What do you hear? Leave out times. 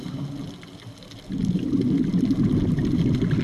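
Scuba diver's exhaled bubbles gurgling underwater in several long bursts with quieter stretches between breaths, heard through the camera's underwater housing.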